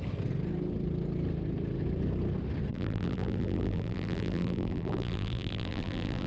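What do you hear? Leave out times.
Small 125cc mini jeep engine running under throttle over a bumpy dirt trail, its note rising and falling.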